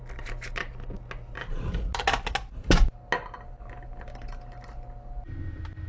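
Containers and lids being handled: a run of clicks, taps and clatters, loudest around one and a half to three seconds in, then only a faint steady hum.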